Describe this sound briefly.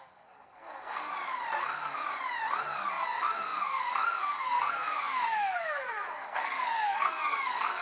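Makita HP1630 hammer drill boring into the wall.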